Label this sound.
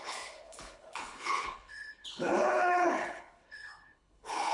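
jump rope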